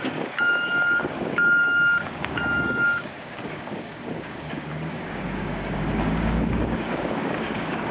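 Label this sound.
backup alarm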